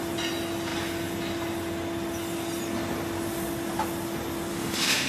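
Induction melting furnace humming with a steady electrical tone while aluminium bronze ingots heat to red in its crucible. A short metallic clatter comes about four and a half seconds in.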